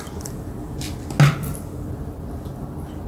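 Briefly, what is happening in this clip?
Water poured from a glass bottle into a brown glass bottle, trickling and dripping, with a faint rising pitch as the bottle fills.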